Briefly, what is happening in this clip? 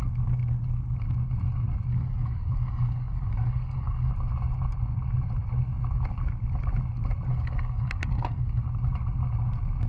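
Wind buffeting the microphone of a bicycle-mounted GoPro while riding, a steady low rumble mixed with tyre noise on a dirt road. There are a few sharp clicks and rattles from the bike.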